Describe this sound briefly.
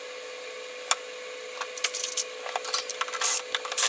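Irregular clicks, taps and scraping as an electric fan's motor housing is taken apart by hand, over a steady faint tone.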